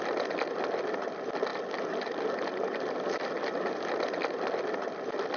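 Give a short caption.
Bicycle riding over a rough dirt-and-grass track: a steady rumble of tyres on the ground, with frequent small clicks and rattles from the bumps.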